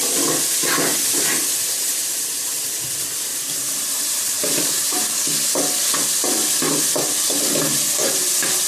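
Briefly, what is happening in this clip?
Chopped tomatoes sizzling as they fry in an aluminium pot, with a metal spoon stirring and scraping the bottom in frequent small clicks.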